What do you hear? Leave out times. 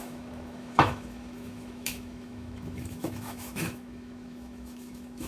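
Kitchen knife cutting raw chicken on a cutting board: scattered, irregular knocks of the blade against the board.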